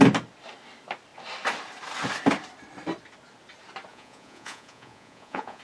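Small gear and packaging being handled and set down: a solid knock just after the start, rustling around one and a half seconds in ending in another knock, then a few lighter clicks and taps.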